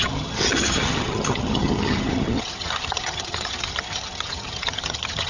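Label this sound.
snow pellets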